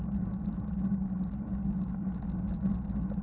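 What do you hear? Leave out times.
Continuous wind and road noise on a bicycle-mounted camera's microphone while riding along a highway, with a steady low hum and traffic. A few faint clicks.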